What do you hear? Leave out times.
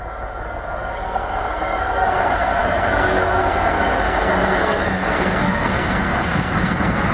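Class 66 diesel-electric freight locomotive, with its two-stroke V12 engine, passing close while hauling two Class 37 diesel locomotives, with wheels running over the rails.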